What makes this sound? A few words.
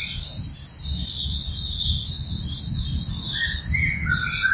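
bird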